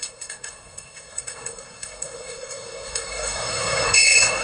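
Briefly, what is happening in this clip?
Light clicks and rubbing of hands and a screwdriver working on an LED TV's reflector sheet and metal backplate, over a faint steady hum.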